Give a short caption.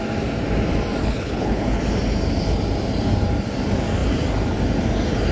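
Jet airliner noise.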